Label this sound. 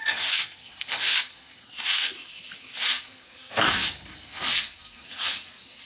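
rooster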